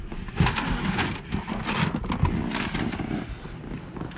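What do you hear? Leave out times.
Irregular knocks and short rustling, hissing bursts from work around a car door and window.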